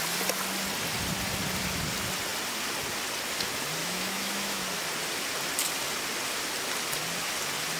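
A steady, even hiss of water, with a low wavering hum that comes and goes underneath.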